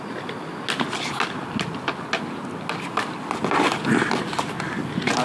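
Roller hockey on asphalt: a hockey stick clacking sharply again and again as it handles and strikes the ball or puck, some clacks half a second apart and the loudest about three and a half seconds in, over inline skate wheels rolling on the pavement.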